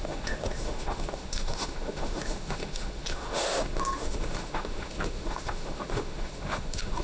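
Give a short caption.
Close-miked chewing of Carbo Buldak stir-fried noodles: irregular wet mouth clicks and smacks that keep on without a break.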